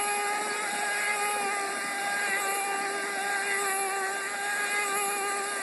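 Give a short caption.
Traxxas T-Maxx 2.5 RC truck's small two-stroke nitro engine buzzing at a high, fairly steady pitch with slight wavers in revs as the truck drives on gravel.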